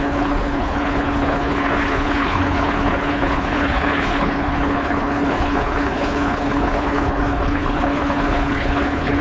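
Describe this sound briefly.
Steady rushing noise of wind and rolling tyres on a bicycle-mounted GoPro while cycling, with a constant low hum underneath.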